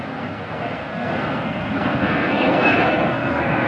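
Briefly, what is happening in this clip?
Twin turbofan engines (GE CF34) of an Embraer E-Jet regional jet at takeoff thrust on its takeoff roll, a jet rumble with a steady high whine that grows louder as the jet accelerates down the runway and lifts off.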